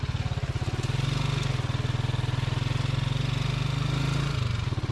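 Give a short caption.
Small motorcycle engine running steadily while riding along a rough dirt road.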